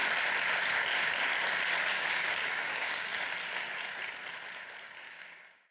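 Audience applauding, dense and steady at first, then fading away and stopping near the end.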